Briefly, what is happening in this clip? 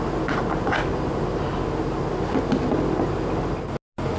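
Plastic screw-top lid being put on a small plastic jar and twisted shut: a few light clicks and taps.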